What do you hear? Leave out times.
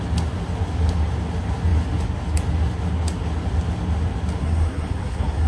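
Scattered sharp clicks of a small screwdriver prying at the metal keyboard plate and its plastic clips in an Asus X441BA laptop's top case, over a steady low hum.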